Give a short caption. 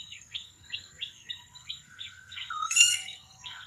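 Birds chirping in the open.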